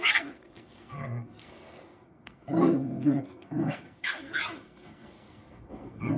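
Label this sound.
dog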